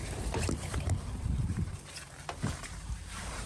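Car door being opened and someone climbing into the seat: a handful of sharp clicks and knocks from the handle, latch and door, with low wind rumble on the microphone that dies away about halfway through.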